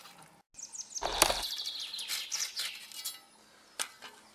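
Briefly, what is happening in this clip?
Birds chirping.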